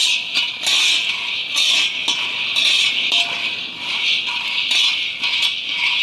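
Groundnuts being stirred as they roast in a pan: a steady rustle as the nuts are moved about, with sharp knocks of the utensil against the pan about a second apart.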